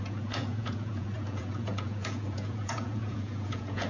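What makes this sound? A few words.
screwdriver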